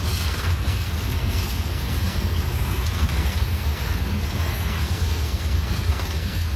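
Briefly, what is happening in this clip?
Freight train of covered hopper cars rolling past close by: a steady low rumble of steel wheels on rail, with faint scattered clicks.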